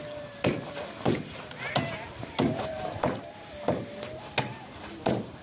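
Wooden washing paddle beating wet laundry on a concrete slab: a steady run of about ten sharp slaps, roughly one every two-thirds of a second.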